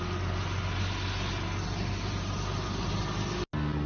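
A heavy vehicle engine runs with a steady low drone, heard from inside the cab. It cuts off suddenly near the end, and a different engine's steady running takes over.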